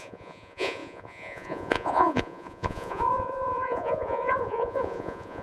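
A person's voice making drawn-out, wordless sounds, the longest held at a steady pitch for over a second. There are three sharp knocks, about a second apart, before it.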